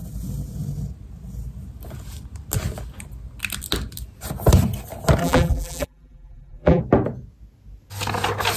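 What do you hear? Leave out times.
Study-desk handling sounds: scattered light knocks, taps and paper rustles as books, pens and a highlighter are moved and used on a desk.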